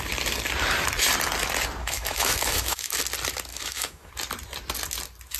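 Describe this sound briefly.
Plush crinkle toys rustling and crinkling as two miniature dachshunds nose and root among them in a plush toy bed, with many short crackles.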